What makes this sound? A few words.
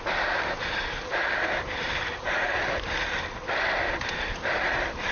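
breathing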